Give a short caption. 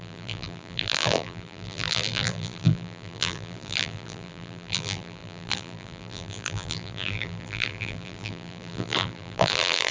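Light scattered clicks and taps of small tools being handled on a tabletop.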